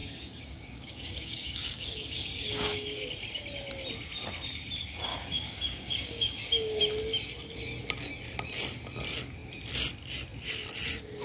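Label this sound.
rooster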